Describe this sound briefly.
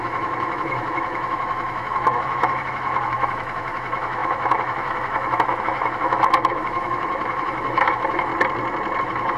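Small engine of a narrow-gauge Lister rail truck running steadily under way along the track, with scattered sharp clicks and knocks.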